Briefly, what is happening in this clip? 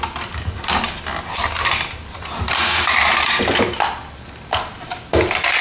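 Hasbro Rescue Bots Heatwave plastic toy being folded by hand from robot into truck: a long run of irregular clicks, snaps and knocks as its plastic joints and panels are moved and pressed into place.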